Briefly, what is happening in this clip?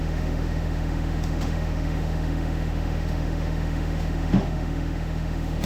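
John Deere 1025R compact tractor's three-cylinder diesel engine running steadily at idle.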